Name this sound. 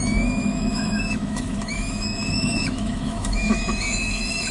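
falcon chick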